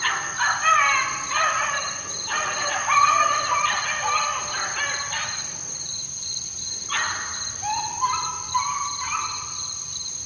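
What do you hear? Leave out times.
Beagle hounds baying on a rabbit trail.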